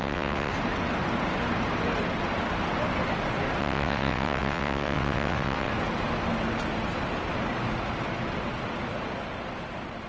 Donegall Square N, Belfast, UK - Belfast City Hall
Recording of locals and visitors passing at the junction that intertwines city centre, daily shopping, and commuters. This is a day before Lockdown 2 in Belfast.
Northern Ireland, United Kingdom, 15 October